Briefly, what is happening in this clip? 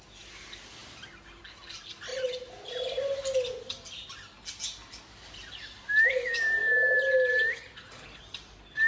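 Cockatiels whistling.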